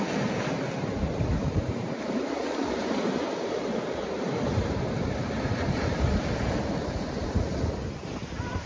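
Sea waves breaking and washing over rocks, with wind rumbling on the microphone, heaviest in the second half.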